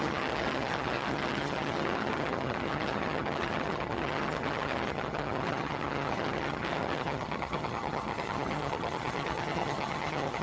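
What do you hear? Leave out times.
Indian Railways express passenger train at speed: coaches rumbling and clattering over the rails, with wind on the microphone. It is heard partly from the open doorway of a moving coach and partly beside the track as the coaches rush past.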